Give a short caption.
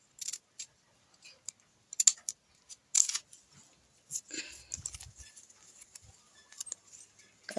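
Glossy ribbon crinkling and rustling as it is handled and cut with scissors: scattered short clicks and snips.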